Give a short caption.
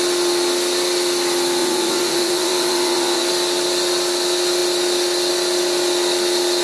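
Portable electric pressure washer running steadily, its pump drawing water from a bucket to spray an air-conditioner coil.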